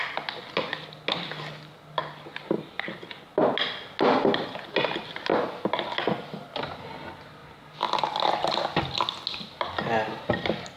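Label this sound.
spoon stirring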